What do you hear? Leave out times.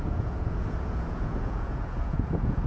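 Mercedes M119 5.0-litre V8 in an SL500 R129, heard from the cabin while driving, together with road and wind noise.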